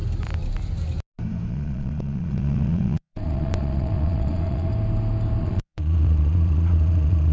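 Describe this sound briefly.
Low rumble of a moving road vehicle heard from inside the cabin, in four short clips that each cut off abruptly, with voices in the first clip.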